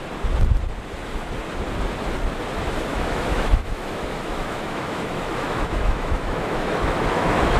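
Ocean waves breaking, a steady hiss of white water that builds toward the end, with strong wind buffeting the microphone in low rumbling gusts.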